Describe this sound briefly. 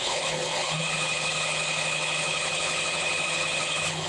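Electric drill turning an engine's oil pump through a modified distributor shaft to prime the engine with oil before first start.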